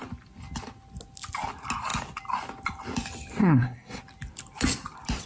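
Close-up chewing of a cold dessert of water chestnuts and palm seeds in syrup, with a spoon clicking and scraping against the bowl. A few sharp clicks come about five seconds in, and there is a brief falling hum a little before them.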